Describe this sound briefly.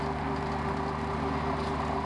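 Kubota BX23S subcompact tractor's three-cylinder diesel engine running steadily at working speed, driving a Land Pride 48-inch rotary brush cutter through tall grass.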